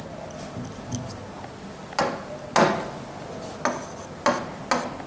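Stylus tapping against the glass of an interactive touchscreen display during handwriting: a string of six sharp, irregularly spaced clicks starting about two seconds in.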